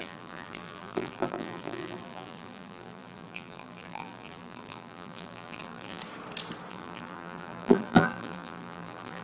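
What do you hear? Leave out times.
A dog having its teeth brushed with a toothbrush: quiet, scattered knocks and rubbing.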